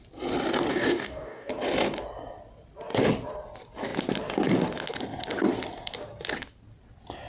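Box cutter slicing through packing tape on a cardboard box and the tape and flaps being torn open, in several scratchy bursts with a few sharp clicks.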